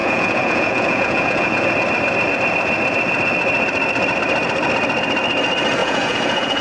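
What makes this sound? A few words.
diesel locomotive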